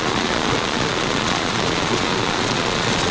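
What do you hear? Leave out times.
Steady rain falling on a sailing yacht's canvas awning and cockpit deck.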